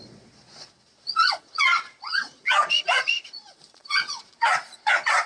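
Puppies yapping: a rapid run of short, high-pitched barks and yips that starts a little under one and a half seconds in and keeps going.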